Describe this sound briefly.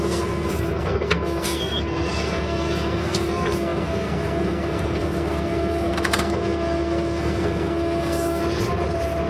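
Case CX160 excavator's diesel engine and hydraulics running steadily under work, heard from inside the cab, with a constant whine over the engine.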